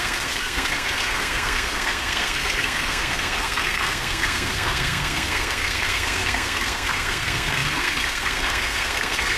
water well, Studenci, Maribor - high waters, breathing murmur
rain through summer and early autumn, everything swollen, as waters are high breathing of this concrete well is audible